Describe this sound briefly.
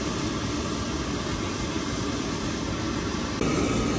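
Steady outdoor street noise.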